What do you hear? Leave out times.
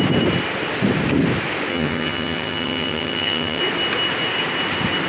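Open-air courtyard ambience.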